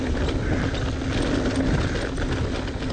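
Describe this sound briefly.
Mountain bike descending a rooty, rocky, dusty downhill trail at speed: knobby tyres on dirt and gravel, the bike rattling over bumps, and steady wind noise on the microphone.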